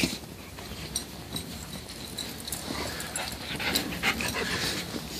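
Alaskan Malamutes panting quietly, with faint scattered rustles and small clicks as they move about in the snow.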